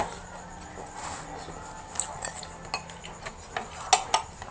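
Metal spoon clinking against a metal plate while serving cooked rice: several short, sharp clinks, the loudest a pair about four seconds in.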